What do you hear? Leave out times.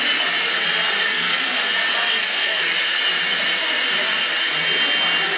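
Swift mini RC helicopter in flight: its small electric motors and twin rotors give a steady high whine whose pitch wavers slightly as it hovers and moves.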